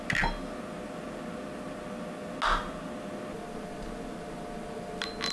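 A single sharp clack about two and a half seconds in: the cast-iron weight plates dropping onto the desk as the wire holding them snaps. Fainter clicks and taps of handling come near the start and near the end.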